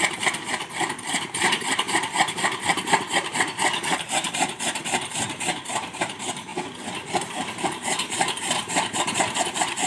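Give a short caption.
Animal-powered chaff cutter running, its flywheel blades chopping fodder and its gear drive turning in a fast, even, repeating rhythm.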